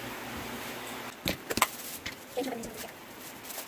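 A couple of light clicks of a small measuring spoon tapping against a bowl as baking soda is spooned in, over quiet room tone.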